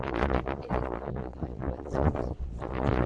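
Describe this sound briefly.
Strong wind buffeting the microphone in irregular gusts.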